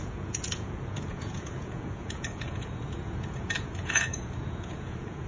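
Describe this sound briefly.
Metal hand tools and small engine parts clinking against the aluminium cases of an Aprilia RSV4 engine being assembled by hand: a few scattered sharp clinks.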